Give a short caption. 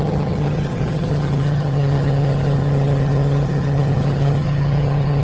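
Polaris Sportsman 570 ATV's single-cylinder engine running steadily under way.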